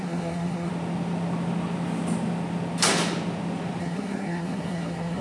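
Steady low hum, with one short sharp noise about two and a half seconds in as an outside micrometer is handled and tightened on a steel shaft.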